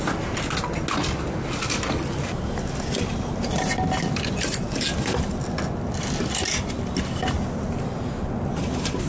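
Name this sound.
firewood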